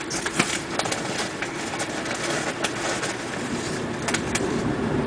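Steady rain hiss with irregular sharp taps of drops striking a hard surface, left over from a hailstorm.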